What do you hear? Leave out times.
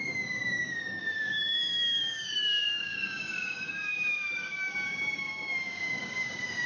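Correfoc fire fountains (carretilles) burning on devils' forks.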